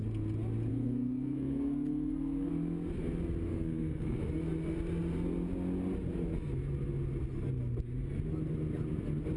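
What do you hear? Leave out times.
Opel Kadett GT/E rally car's four-cylinder engine heard from inside the cabin, driven hard, its revs rising and falling repeatedly.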